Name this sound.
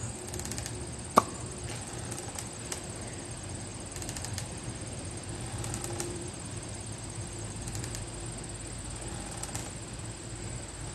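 ambience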